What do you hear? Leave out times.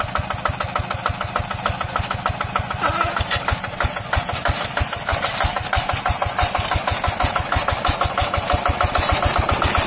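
Yanmar TF 65 single-cylinder diesel engine of a two-wheel hand tractor running steadily under load in paddy mud, with a rapid, even chugging beat.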